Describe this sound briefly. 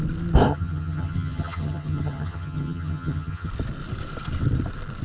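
Stand-up paddleboard paddle strokes.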